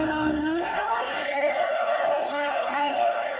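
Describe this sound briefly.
Outdoor tornado warning siren wailing.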